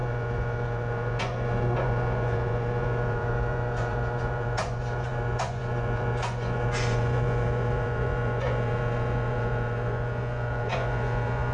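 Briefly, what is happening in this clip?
Steady mains hum from the electrical-room equipment.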